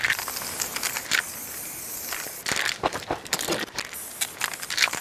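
Scattered crunching and rustling of footsteps and clothing on the range floor, a run of sharper ticks about three seconds in, over a steady hiss.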